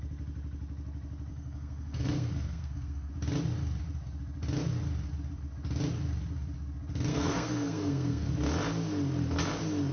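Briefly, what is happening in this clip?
Honda Grom's single-cylinder four-stroke engine running through a Yoshimura exhaust with the baffle fitted. It idles, gives a few separate throttle blips.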